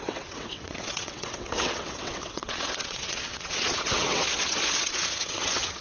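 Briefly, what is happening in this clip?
Dry fallen leaves rustling and crinkling as they are handled and pushed aside around a mushroom, with scattered small snaps.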